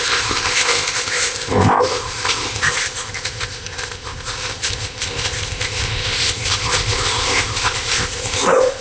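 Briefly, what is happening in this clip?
Dogs playing with a sheep: about half a dozen short yips and barks.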